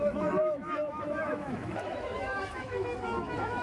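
Crowd of protesters chanting and shouting, many voices overlapping. In the second half the chant breaks up into a babble of voices, with a steady high-pitched tone held underneath.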